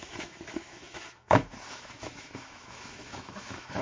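Rolled diamond-painting canvas with a plastic protective film being handled and unrolled: light rustling and crinkling with scattered small taps, and one sharper thump about one and a half seconds in.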